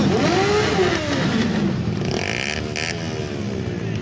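Several vintage racing motorcycle engines running together, blipped so that their revs rise and fall over one another.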